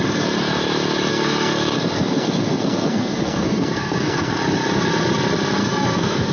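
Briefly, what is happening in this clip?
Apollo 125cc pit bike's single-cylinder four-stroke engine pulling under way.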